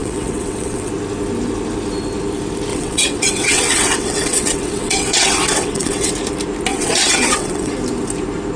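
A perforated steel spatula stirs potatoes and masala in a pressure cooker over a steady sizzle, scraping and clinking against the pot a few times: about three seconds in, near the middle, and about seven seconds in.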